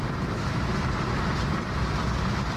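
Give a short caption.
Steady road, tyre, wind and engine noise inside a car's cabin cruising at about 125 km/h on a highway.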